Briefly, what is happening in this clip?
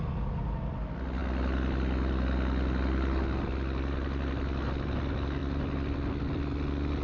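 Unimog truck's diesel engine running under way, heard through its twin upright exhaust stacks. The engine note holds steady for a long stretch.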